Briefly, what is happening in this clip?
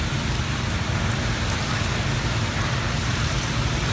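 Steady low rumbling noise.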